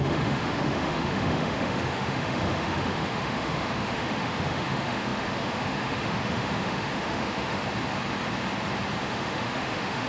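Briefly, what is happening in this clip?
Thunder rolling over steady rain.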